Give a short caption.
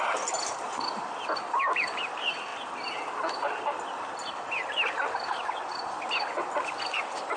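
A small flock of chickens clucking softly and calling in short scattered notes while foraging and pecking.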